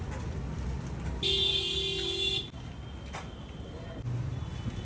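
A vehicle horn sounds once for about a second, starting about one and a half seconds in, over a steady rumble of street traffic.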